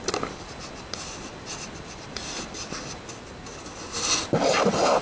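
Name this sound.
rifle handling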